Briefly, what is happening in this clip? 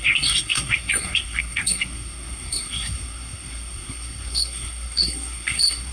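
Birds calling.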